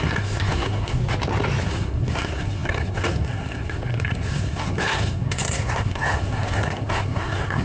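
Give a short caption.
Scissors cutting through a folded sheet of A4 colored paper, a run of irregular snips and paper rustles, over a steady low hum.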